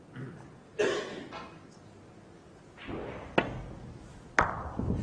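Snooker cue and balls clicking on a shot: two sharp clicks about a second apart, the second the louder and ringing briefly.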